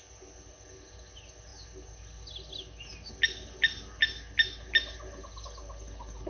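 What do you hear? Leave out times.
Blacksmith lapwing calling in about six short runs of sharp, metallic 'tink' notes, three to six notes each, over a steady high insect drone and fainter birdsong.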